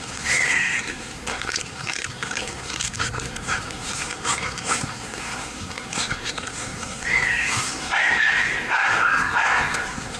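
Pit bull chewing raw chicken, with repeated sharp clicking bites throughout. Near the end comes a run of short, louder dog cries.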